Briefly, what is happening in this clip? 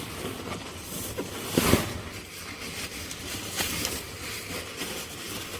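Sleeping bag and bedding fabric rustling and scraping as they are rolled up and stuffed into a sack.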